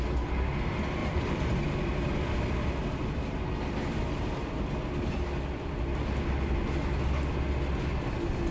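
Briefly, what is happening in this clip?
Scania CN94UB Omnicity single-deck bus on the move, heard from inside the saloon: a deep diesel engine drone that swells and eases several times as the bus pulls and lifts off, over steady road noise.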